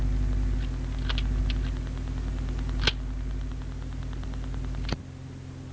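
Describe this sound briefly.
Steady hiss and mains hum with scattered clicks, no speech.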